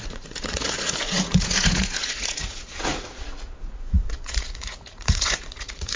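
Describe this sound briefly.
Foil wrapper of a trading-card pack crinkling in the hands and being torn open, in several short, sharp rips.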